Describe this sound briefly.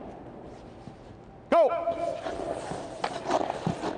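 Hockey goalie's skates and pads scraping across the ice in repeated lateral pushes in a goaltending drill.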